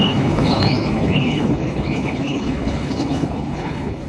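Small birds chirping in short, repeated chirps over a steady low background rumble.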